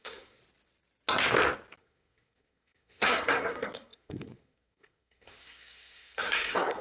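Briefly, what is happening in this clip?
Pool balls on a billiard table: a handful of separate sharp knocks and clacks as balls are struck and hit each other and the cushions.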